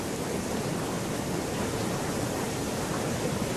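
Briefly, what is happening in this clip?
Steady, even rushing noise with no breaks or surges: the masking bed of a subliminal recording, laid over spoken affirmations that are kept too quiet to make out.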